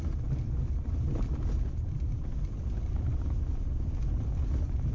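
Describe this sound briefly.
Vehicle driving along a sandy dirt desert wash: a steady low rumble from the engine and tyres, with a few faint knocks.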